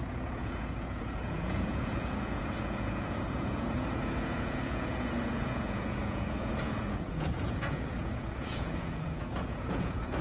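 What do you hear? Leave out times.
Mack LR front-load garbage truck with an Amrep body working a dumpster. The engine revs up and down to drive the hydraulic forks as they lift the container overhead and dump it, with a few sharp air hisses and clanks.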